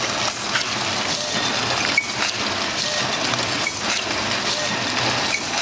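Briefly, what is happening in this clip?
Sugar sachet packing machine with volumetric cup dosing, running steadily: a continuous mechanical hiss and hum with frequent light clicks from its moving parts.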